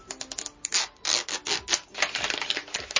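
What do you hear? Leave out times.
Long fingernails tapping and scratching on the hard plastic of a Magic Mixies cauldron toy, a quick, uneven run of sharp clicks.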